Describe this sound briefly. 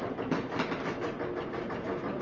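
Stick (arc) welding on a steel wire-mesh grille frame: a steady sizzling crackle with irregular sharp pops, as the mesh is tack-welded to the frame.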